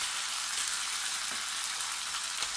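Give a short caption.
Korean chive pancake (buchujeon) frying in oil in a frying pan.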